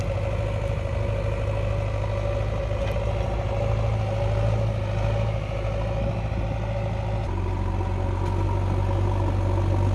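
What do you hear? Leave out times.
JCB 3DX backhoe loader's diesel engine running steadily as the machine works the dirt track. Its note changes abruptly several times.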